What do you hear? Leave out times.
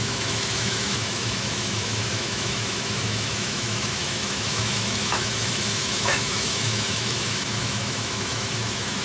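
Sliced meat and vegetables sizzling as they stir-fry in hot oil in a nonstick wok.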